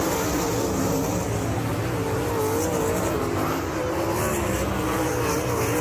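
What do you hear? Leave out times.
Winged dirt-track sprint cars racing on the oval, their V8 engines running hard at high revs. The loud, continuous engine noise wavers up and down in pitch as the cars go around.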